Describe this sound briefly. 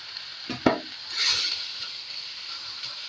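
Vegetables and egg sizzling in a hot wok as they are stir-fried with a silicone spatula, with light taps and scrapes of the spatula against the pan.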